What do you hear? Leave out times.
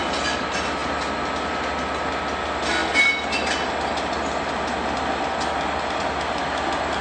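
Class 37 diesel-electric locomotive 37421 and its English Electric V12 engine running steadily as it hauls a rake of coaches past, the engine note holding an even pitch, with occasional sharp clicks from wheels and rail.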